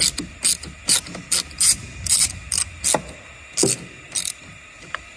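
A hand ratchet clicking in quick irregular runs as it loosens the clamp nut on the battery's negative terminal to disconnect the battery. The clicking stops about four and a half seconds in.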